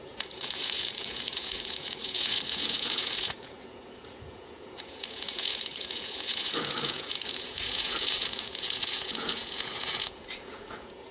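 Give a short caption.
Stick welding on a steel box-section tube with a small inverter arc welder.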